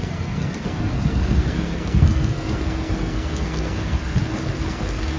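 Heavy rain pouring onto a wet street, a steady even hiss, with a faint steady hum underneath through most of it.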